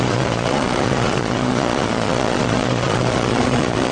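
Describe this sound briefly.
SRT Red Line electric commuter train standing at the platform.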